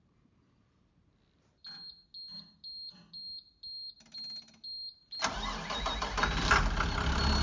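School bus warning buzzer beeping steadily about two to three times a second with the key on. About five seconds in, the bus engine starts and keeps running, with the beeping still faintly audible under it. The bus starts even with the emergency-exit interlock wires pulled off.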